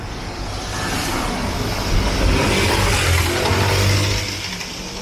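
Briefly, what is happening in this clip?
A motor vehicle passes by on the street.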